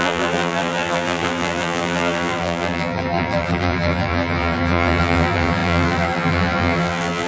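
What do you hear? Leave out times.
Wood chipper running under load as branches are fed into it, a steady mechanical din.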